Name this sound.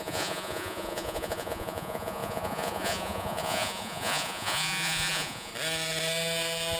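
moped engine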